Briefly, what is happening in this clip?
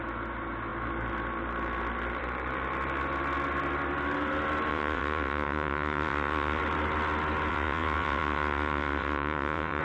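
Paramotor engine and propeller running in flight.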